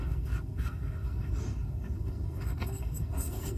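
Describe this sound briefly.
Hands handling a removed scooter side cover, with scattered light rubbing and scraping and a few sharp clicks, over a steady low rumble.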